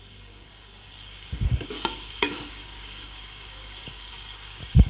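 Sliced onions frying in ghee in an aluminium pressure cooker with a steady sizzle. A steel ladle stirs them, clinking twice against the pot about two seconds in, with a few dull knocks near the end.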